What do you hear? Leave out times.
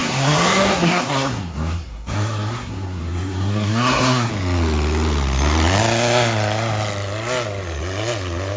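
Off-road racing buggy's engine revving hard, its pitch climbing and falling again and again as the throttle is worked.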